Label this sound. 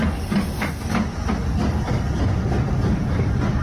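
steam locomotive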